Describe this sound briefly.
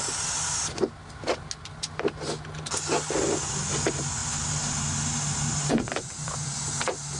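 Claw hammer striking XLR cable connectors on a plywood board: a series of sharp knocks.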